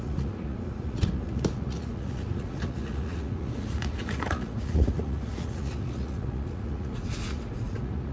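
A deck of cardboard oracle cards handled by hand: shuffled, fanned and a card pulled, with a few soft clicks and one low thump about halfway through, over a steady low hum.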